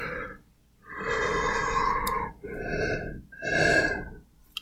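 A man yawning, faint and breathy: a long drawn breath, then two shorter breaths, the last one into hands cupped over his mouth and nose.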